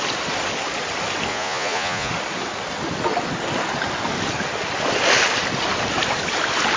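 Choppy sea washing past a sailboat's hull under way, with wind. A louder wash comes about five seconds in.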